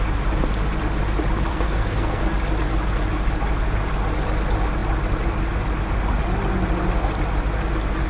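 Water trickling steadily into a koi fry tank from the filter return, with a low steady hum underneath.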